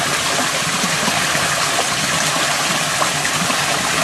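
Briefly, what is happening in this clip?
Garden waterfall of red Welsh sandstone pouring into a pond, with water splashing down two cast granite Flowform cascades: a steady, even splashing and trickling that stays mostly high and bright.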